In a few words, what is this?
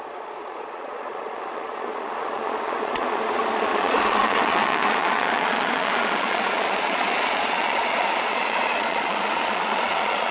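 freight train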